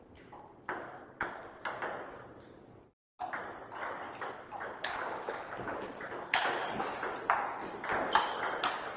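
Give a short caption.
Table tennis rallies.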